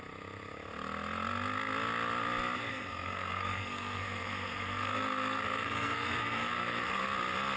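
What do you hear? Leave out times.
ATV engine revving up and down as it is ridden along a dirt trail, its pitch climbing and dropping with each throttle change and shift.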